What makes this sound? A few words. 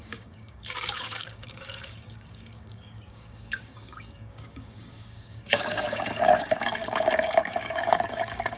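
pouring water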